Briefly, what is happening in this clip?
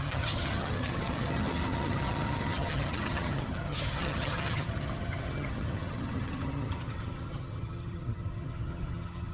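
Garbage truck engine running with a heavy low rumble, revving up and down again and again as the truck works.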